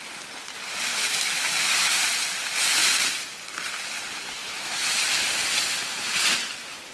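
Wind rushing through dry grass, maize stalks and trees in two surf-like gusts, the first swelling about half a second in and the second around four and a half seconds in.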